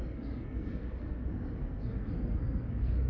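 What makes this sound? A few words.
ambient rumble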